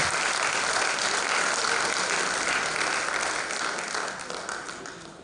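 Theatre audience applauding, the clapping fading away over about five seconds to near silence.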